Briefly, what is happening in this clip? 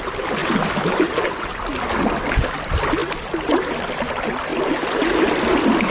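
Fast-flowing river water rushing steadily, a continuous even noise.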